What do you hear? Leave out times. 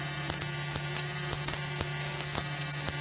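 Steady in-flight drone of a Cirrus SR22 Turbo's piston engine and propeller in cruise, heard through the headset intercom as a deep hum with a thin, steady high-pitched whine over it.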